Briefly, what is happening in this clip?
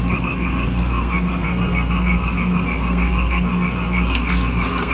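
Japanese tree frogs calling in a chorus, a fast steady run of short, high croaks, with a steady low hum underneath.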